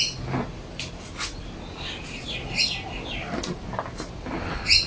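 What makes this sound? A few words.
bird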